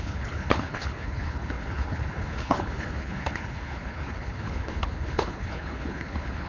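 Tennis balls struck by rackets and bouncing on a hard court during a rally: sharp pops every two to three seconds, the loudest about five and a half seconds in, with fainter bounces between. A steady low rumble runs underneath.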